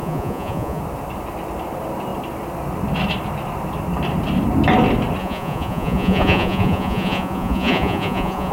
some old abandones rusty cradle-like machine in vineyard. contact microphone
Chania, Greece, May 2019